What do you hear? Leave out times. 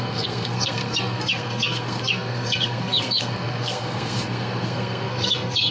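Five-day-old chicks cheeping: short, high, falling peeps in quick runs.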